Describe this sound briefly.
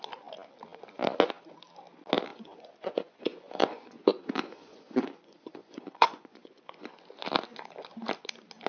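Close-miked ASMR eating sounds.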